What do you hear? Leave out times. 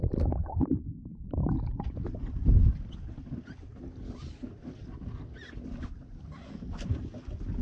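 Wind and water noise aboard a small boat at sea.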